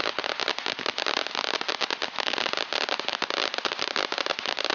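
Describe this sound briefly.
A 200-gram consumer firework fountain spraying sparks with a dense, rapid crackle of many small pops over a steady hiss.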